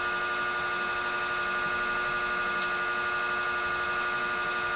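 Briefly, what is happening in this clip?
Electric fan running: a steady, somewhat noisy hum made of several held tones, with a thin high whine above it.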